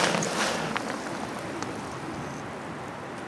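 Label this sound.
handling noise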